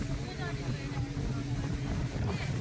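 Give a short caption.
Motorboat engine running steadily at speed, a low even hum under water rushing past the hull and heavy wind buffeting the microphone.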